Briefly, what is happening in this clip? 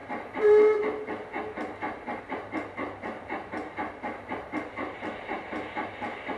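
Zimo MX699 sound decoder in an LGB model of an HF110C steam locomotive, playing recordings of the real engine.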